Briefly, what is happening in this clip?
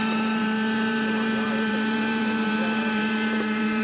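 Small two-stroke glow engines of several radio-controlled model helicopters running steadily together, a high buzz at a few slightly different pitches.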